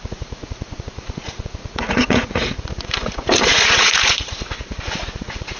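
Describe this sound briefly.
Randall Model 28 knife blade cutting.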